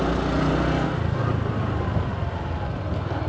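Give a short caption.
Vehicle engine running steadily while under way, with road and wind noise over it.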